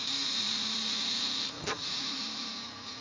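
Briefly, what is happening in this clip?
Wood lathe running with a steady hum.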